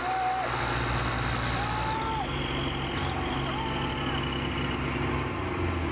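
Tractor diesel engine running hard and steady under heavy load, straining to drag a loaded sugarcane trolley out of mud, with men calling out over it a few times. The sound cuts off abruptly near the end.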